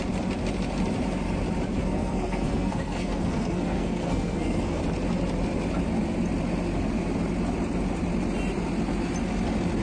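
Farmtrac 6055 tractor engine running steadily under load, driving a PTO-powered conveyor soil loader, with the continuous rush and crackle of loose earth pouring off the conveyor into a trolley.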